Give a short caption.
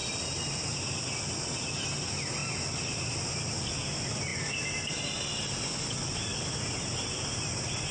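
A steady, high-pitched insect chorus, like trilling crickets, with scattered short bird chirps throughout.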